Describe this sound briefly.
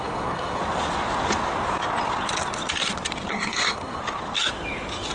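A knife cutting and scraping through sandpaper-like grip tape along the edge of a skateboard deck. The strokes are short and sharp.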